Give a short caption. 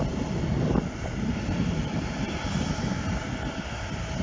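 A Bombardier CRJ regional jet's two rear-mounted turbofan engines whining steadily at low power while it taxis and lines up on the runway.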